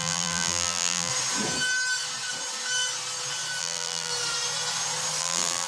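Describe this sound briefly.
Gypsum drywall being cut by hand with a hand tool, a rough, ongoing scraping, over a steady background hum.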